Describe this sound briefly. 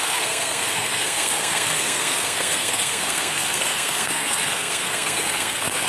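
Steady rain falling, an even continuous hiss.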